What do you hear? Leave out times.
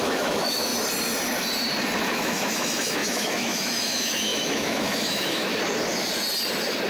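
Norfolk Southern freight cars rolling past at close range: a loud, steady rumble and roar of steel wheels on rail, with thin high-pitched wheel squeals coming and going over it.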